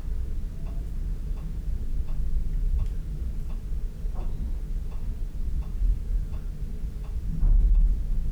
Soundscapes > Indoors
Indoor mic comparison : Rycote OM-08 vs Clippy EM272 – OM-08 version. For my friend Nico and all of you who might be interested, here is a microphone comparison between Rycote OM-08 and Micbooster Clippy EM272. This is the OM-08 version, recorded in a quiet bedroom of a modern flat, with double glazing windows, while kids were running upstairs,. The pulse noise is a Maneki Neko (Japanese cat doll moving its arms, symbolizing good fortune in several Asian cultures). Mics were placed about 36cm apart. Recorded with zoom H5Studio at its full gain.